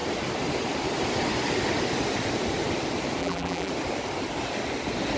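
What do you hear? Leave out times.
Sea surf breaking and washing up a sandy beach, a steady rushing wash of waves, with wind buffeting the microphone.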